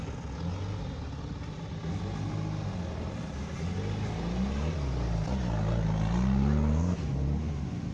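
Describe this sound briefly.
Off-road buggy engine revved up and down again and again as it crawls a steep dirt section, its pitch repeatedly rising and falling in short surges.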